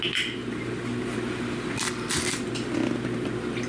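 A cardboard milk carton is handled and its plastic cap twisted open, giving a few short clicks. Milk starts to pour into a glass measuring cup near the end. A steady low hum runs underneath.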